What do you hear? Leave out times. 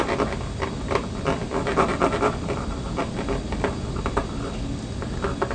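Nozzle of a plastic glue bottle scraping and tapping on a 3D-printed plastic part as glue is run around its edge: a string of small, irregular scratchy clicks.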